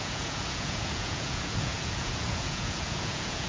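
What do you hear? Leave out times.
Steady rain falling on trees, grass and roofs during a thunderstorm, with distant thunder rumbling low underneath.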